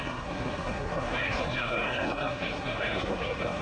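Monorail car running along its beamway, heard from inside the cabin as a steady rumble and hiss. Indistinct voices come in over it from about a second in.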